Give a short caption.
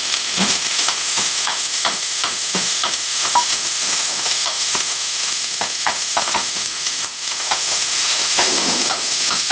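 Sliced onions sizzling in a hot nonstick frying pan while wooden chopsticks stir them, tapping and scraping against the pan many times.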